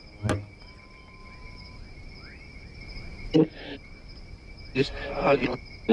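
Crickets trilling steadily in two high, unbroken tones. Over them comes a short click under half a second in, and brief voice-like bursts about three and a half seconds in and in the last second, fragments from a handheld spirit box sweeping radio stations.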